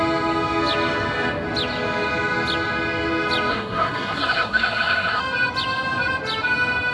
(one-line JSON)
{"title": "Reuterstrasse: Balcony Recordings of Public Actions - Midday Busker", "date": "2020-04-05 13:19:00", "description": "I heard a busker on the street, five floors down from my balcony, playing the accordion.\nOnly when he changed to the other side of the street, I could also see him.\nHe would usually play for people sitting in front of cafés and restaurants. The same tune every day, as soon as it gets warm. But now... in the empty street of Corona pandemic times, he wandered around, until someone in the house on the opposite side, from his balcony, threw some money inside a bag down to the street for him to take. Then he continued his walk.\nRecorded on Sony PCM D100", "latitude": "52.49", "longitude": "13.43", "altitude": "43", "timezone": "Europe/Berlin"}